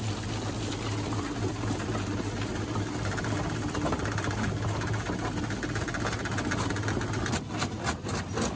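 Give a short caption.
Large jaw rock crusher running: a loud, steady, heavy mechanical drone.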